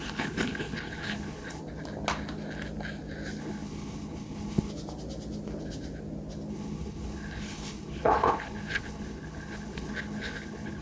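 Kitchen cookware being handled over a steady low hum: a few light clicks early, then two sharp knocks of pots and pans about eight seconds in.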